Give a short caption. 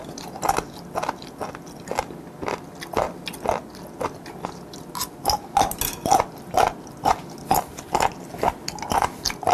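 Close-miked chewing of sliced horned turban sea snail meat.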